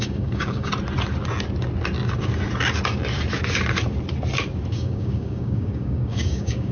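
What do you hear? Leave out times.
Photocards and small album packaging being handled and sorted by hand: soft card-shuffling rustles with scattered light clicks and taps at irregular intervals, over a steady low hum.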